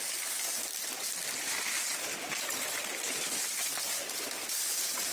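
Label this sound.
stream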